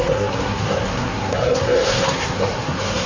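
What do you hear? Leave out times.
Shallow river water trickling and rippling over stones.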